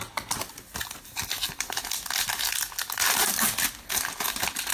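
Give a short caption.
Light taps of trading cards being handled and set down.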